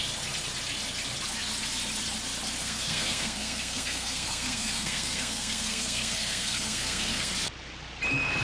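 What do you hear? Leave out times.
Shower running, water spraying steadily.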